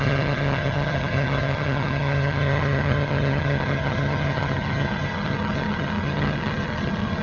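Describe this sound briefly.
John Deere 435's two-cylinder, two-stroke GM 2-53 diesel running hard and steady under load, pulling a weight-transfer sled down the track.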